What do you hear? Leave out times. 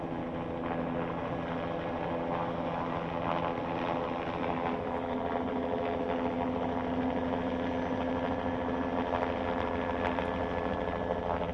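Low-flying helicopter, a steady drone of rotor and engine with several held tones.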